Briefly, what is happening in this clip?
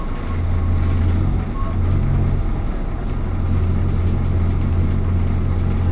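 Irisbus Citelis 12 city bus's diesel engine idling at a standstill with a deep steady rumble that dips a few times.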